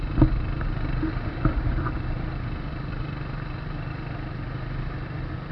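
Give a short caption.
Habal-habal motorcycle taxi running steadily with its riders, heard from the passenger seat as a low, even hum.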